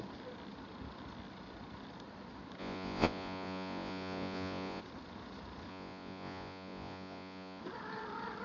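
Steady low outdoor background noise, with a single sharp click about three seconds in and a faint wavering tone near the end.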